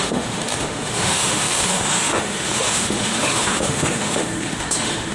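Shiny black plastic packaging rustling and crinkling as it is handled, with scattered sharp crackles.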